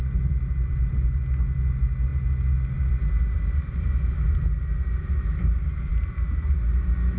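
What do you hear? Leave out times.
Car driving on an unpaved dirt road: a steady, loud low rumble of engine and tyres.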